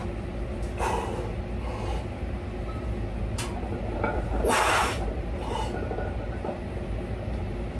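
A weightlifter's forceful breaths and exhales during a heavy barbell bench press: short sharp rushes of breath, the loudest about four and a half seconds in, with a brief click shortly before it, over a steady low hum.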